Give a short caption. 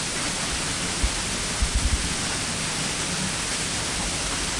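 Steady rushing of falling water.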